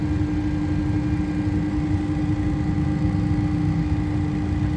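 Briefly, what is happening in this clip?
Steady drone inside a Boeing 737 cockpit during pushback.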